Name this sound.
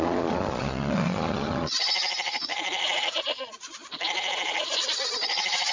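animals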